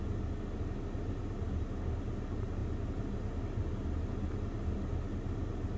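Steady road and engine noise inside a moving vehicle's cabin, a low even rumble with a faint steady hum.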